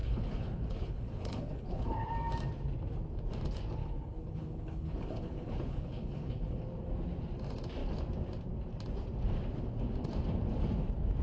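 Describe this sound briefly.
Historic streetcar Car 23 running along its track: a steady low rumble from the wheels on the rails.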